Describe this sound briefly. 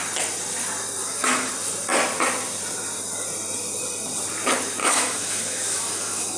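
Sharp knocks and clinks against a dish while acorn couscous grains are worked by hand, about nine in irregular clusters.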